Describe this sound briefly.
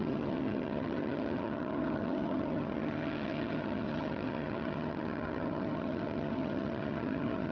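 Airbus A319's CFM56-5A turbofan engines running at taxi power.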